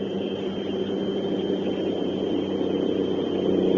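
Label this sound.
engine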